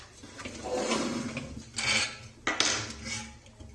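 Steel TV wall-mount bracket parts clinking and clattering as they are handled and bolted together, a sharp click at the start and several irregular metal clatters after it.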